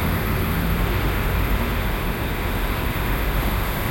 Chiayi Bus Stop - Commuting time street
Commuting time street, Sony PCM D50 + Soundman OKM II
Xi District, Chiayi City, Taiwan, 26 July 2013, 17:36